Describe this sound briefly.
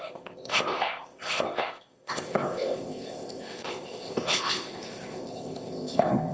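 Chef's knife cutting through tomatoes and knocking on a wooden cutting board.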